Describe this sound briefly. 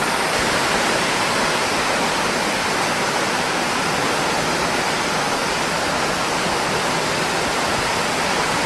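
Steady rush of a shallow mountain river flowing over rocks and small rapids.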